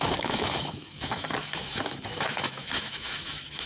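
A sheet of paper rustling and sliding under the hands as it is shifted on the desk, with a few sharp clicks, the loudest about two and a half seconds in and near the end.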